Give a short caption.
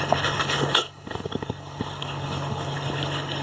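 Hatchimals toy pecking at the inside of its plastic egg shell.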